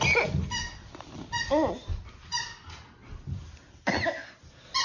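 A person coughing a few times, with short high-pitched squeaks between the coughs.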